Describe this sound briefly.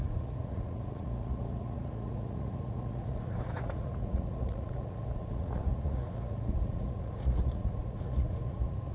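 A steady low engine hum, like a motor idling, with low wind rumble on the microphone.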